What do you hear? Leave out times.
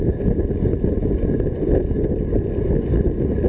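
Wind noise on a bicycle-mounted action camera's microphone while riding at speed: a steady, loud, low rumble.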